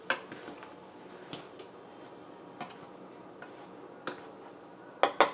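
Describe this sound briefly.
A metal hand potato masher knocking against a stainless steel saucepan as soft boiled potatoes are mashed. There are scattered single clinks.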